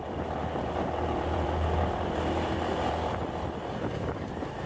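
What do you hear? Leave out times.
Motorcycle engine running steadily while riding, with wind rushing on the microphone.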